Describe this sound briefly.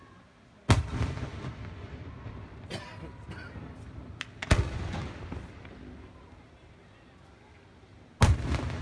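Aerial fireworks shells bursting.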